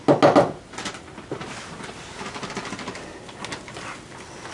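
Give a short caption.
Plastic bag of powdered sugar crinkling as it is handled and opened.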